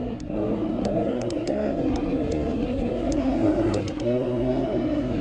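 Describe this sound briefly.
Off-road motorcycle engine running under changing throttle while riding.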